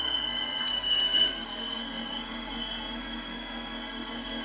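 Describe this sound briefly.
Electric drive motors of a radio-controlled Hitachi 870 model excavator whining steadily as its tracks and boom move.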